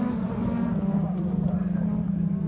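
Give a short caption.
Several race car engines running hard at high revs in a dirt-track race final, a steady engine drone that wavers slightly in pitch.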